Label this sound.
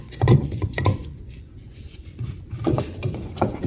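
firewood logs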